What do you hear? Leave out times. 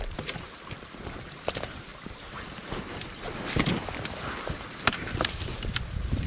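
Footsteps of a person walking over uneven ground, with irregular knocks, scrapes and rustling over a low rumble of wind on the microphone.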